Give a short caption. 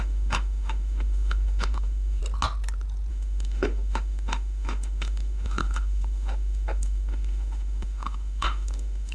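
Close-miked biting and chewing of a dry white chalk-like lump: many sharp crunches and crackles, with a few louder single bites, over a steady low hum.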